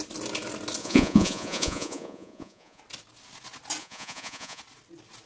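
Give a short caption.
Tap water running into a stainless steel sink over a metal gas-stove grate.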